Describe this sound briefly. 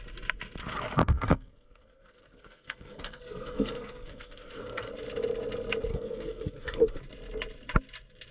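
Underwater ambience picked up by a diver's camera: a dense, continuous crackle of fine clicks.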